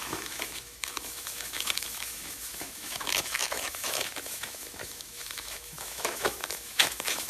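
Dry straw rustling and crackling under a litter of puppies moving and jostling on it, in irregular bursts with a few sharper crunches.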